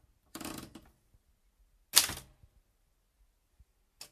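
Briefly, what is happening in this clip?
Typewriter keys striking in irregular runs of clacks.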